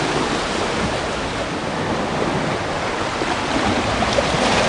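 Sea surf washing against coastal rocks, a steady rush of water.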